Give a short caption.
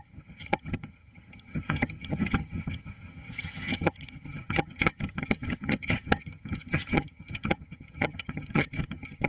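Handling noise from a GoPro strapped to a running border collie: a rapid, irregular stream of knocks and thumps as the camera jolts with each stride, starting abruptly.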